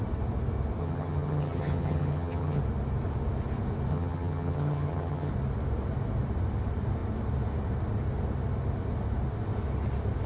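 Steady low hum inside a stationary car's cabin, with a faint tap about one and a half seconds in as the touchscreen is pressed.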